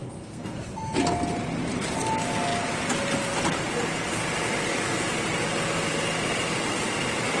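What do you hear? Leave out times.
MTR Kwun Tong Line C-train running in at a station platform.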